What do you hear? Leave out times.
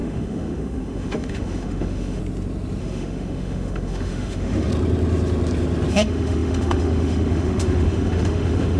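Class C motorhome engine running with a steady low hum.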